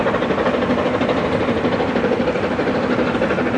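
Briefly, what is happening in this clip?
Narrow-gauge C2-class steam locomotive working along the line, its exhaust beating in a quick, even rhythm.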